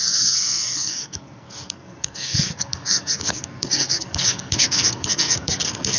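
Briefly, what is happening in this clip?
Pen writing and scratching on paper close to the microphone: a dense run of quick scratches and taps.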